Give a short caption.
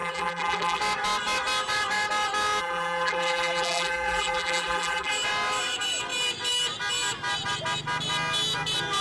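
Many car horns honking at once in overlapping steady tones of different pitches, with voices shouting over them.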